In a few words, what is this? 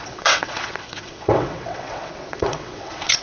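pistol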